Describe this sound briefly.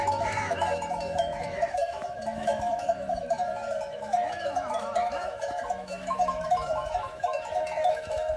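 Bells on a herd of walking dromedary camels ringing and clanking without a break, with low, bending calls from the camels now and then.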